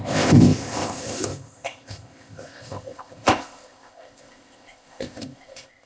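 Handling noises as a glass is set down and things are moved about on a shelf: a loud rustling burst about a second long near the start, a sharp click just under three and a half seconds in, and scattered light taps and knocks.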